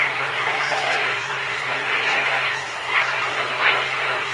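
Steady engine drone: a low hum that holds one pitch throughout, with a rougher, fluctuating rush above it.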